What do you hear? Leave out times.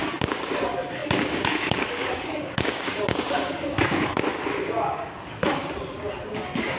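Boxing gloves smacking into focus mitts in a string of sharp, irregularly spaced punches during pad work, over the clamour of a busy gym.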